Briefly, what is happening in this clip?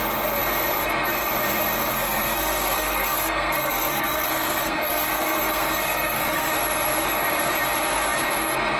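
Metal lathe parting off aluminium bar stock: a steady grinding cutting noise over the running machine, with a thin high whine that drops out briefly a few times.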